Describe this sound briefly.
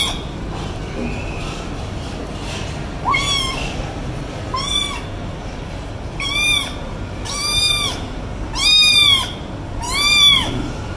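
Kitten meows.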